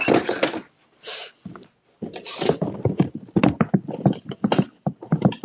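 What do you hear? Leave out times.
Phone microphone handled and jostled at close range.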